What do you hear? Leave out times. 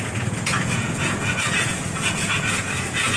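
A spatula scraping and knocking against a frying pan in irregular strokes, over the steady sizzle of eggs frying in hot oil.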